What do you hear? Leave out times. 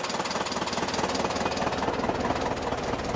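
Tractor engine running.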